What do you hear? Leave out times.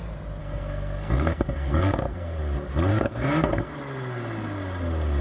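Audi RS5 Competition Plus's twin-turbo V6 exhaust being revved over and over. Each rev climbs quickly and sinks slowly back, with crackles and pops as the revs fall.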